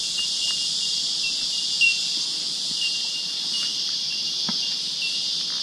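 Steady, high-pitched chorus of cicadas in summer heat, unbroken throughout, with a few faint clicks mixed in.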